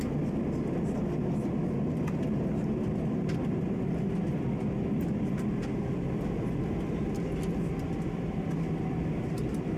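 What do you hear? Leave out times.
Cabin noise of an Airbus A321 taxiing slowly, heard from a window seat beside the wing: its CFM56-5B turbofans at idle give a steady low rumble with a constant hum.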